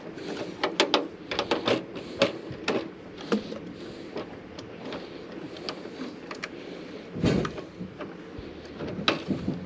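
Irregular clicks, taps and knocks of tools and hardware being handled, with a few sharper knocks scattered through.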